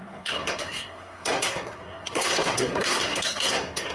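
Metal shelf clattering against a steel pegboard as it is unhooked and lifted off: a sharp rattle, another about a second later, then a longer run of metal-on-metal clanking.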